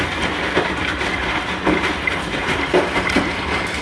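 Hotpoint NSWR843C washing machine on its final rinse: steady motor hum as the drum turns, with the wet laundry falling in the drum about once a second.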